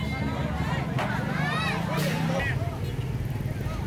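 A street crowd talking and calling out, several voices at once, over a steady low rumble.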